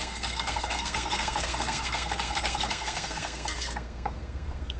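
Wire whisk beating a liquid cocoa-and-cream mixture in a stainless steel saucepan: a rapid, continuous scraping and clinking of the wires against the pan. The whisking stops about three and a half seconds in, leaving a few faint clicks.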